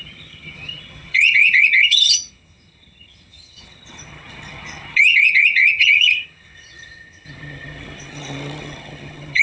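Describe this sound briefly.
Orange-headed thrush (anis merah) singing.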